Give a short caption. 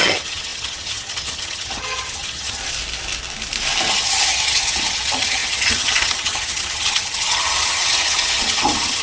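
Chickpea patties sizzling in oil in a nonstick frying pan.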